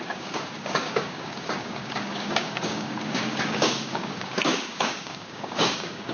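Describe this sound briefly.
Large hailstones hitting the building and the ground in a continuous, irregular clatter of sharp cracks and thuds over a steady hiss.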